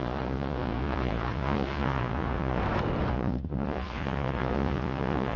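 Loud wind buffeting over a skydiver's helmet-camera microphone as the parachute opens, with a brief lull a little under three and a half seconds in.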